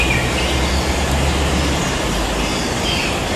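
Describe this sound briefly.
Open-air ambience: a steady low rumble with small birds chirping now and then in short, falling notes.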